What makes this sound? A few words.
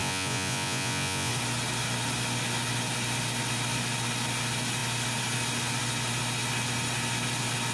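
lathe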